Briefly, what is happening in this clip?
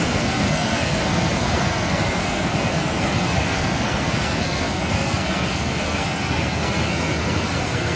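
Heavy surf breaking and washing over a rocky lava shoreline: a steady, loud rumble of waves, with wind on the microphone.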